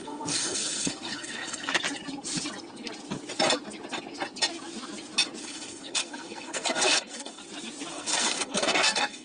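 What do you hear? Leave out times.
Washing up at a small stainless-steel kitchen sink.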